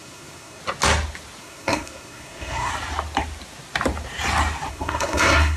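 A paper trimmer's scoring blade clicking and scraping along its rail as it scores a diagonal fold line into card stock, with the paper rustling. It starts with a couple of sharp clicks, then comes a run of soft scraping that grows louder toward the end.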